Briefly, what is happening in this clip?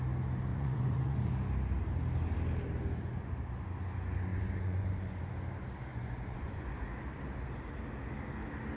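City street traffic: car engines and tyres on the road, a continuous hum that swells and fades as vehicles pass.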